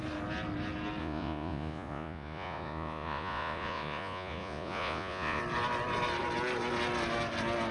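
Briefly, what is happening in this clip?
3W 75cc two-stroke petrol engine of a large-scale RC Spitfire model in flight, its propeller drone steady and pitched.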